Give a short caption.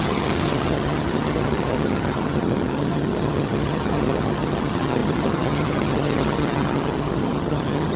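Ocean surf breaking and washing up the beach with wind on the microphone: a steady rush that swells now and then as waves come in.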